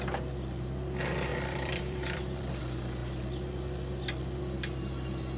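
A motor running steadily at one constant pitch, with scattered knocks and clatters over it and a busier rattling patch about a second in.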